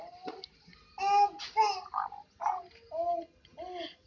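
Baby babbling in a string of short, pitched syllables, about two a second, loudest a little over a second in.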